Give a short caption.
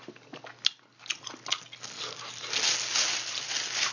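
A person biting into and chewing sauced fried chicken close to the microphone: many short crisp clicks and wet chewing.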